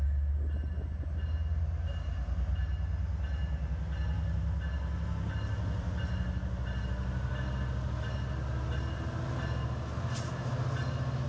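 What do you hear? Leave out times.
An Amtrak EMD F59PHI diesel-electric locomotive with its passenger train approaches.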